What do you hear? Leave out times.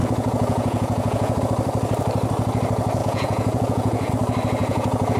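Motorcycle engine running steadily at low revs, its firing strokes coming as an even, rapid pulse.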